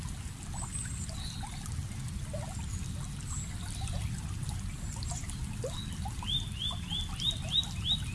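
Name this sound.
stream and bird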